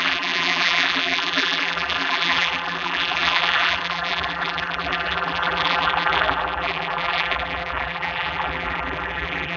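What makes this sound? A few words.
jet airliner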